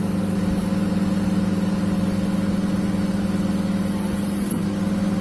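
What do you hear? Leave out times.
LG MG-583MC microwave oven running with its cover off: a steady mains hum from its high-voltage transformer and fan. It runs but does not heat, which the technician puts down to a faulty magnetron.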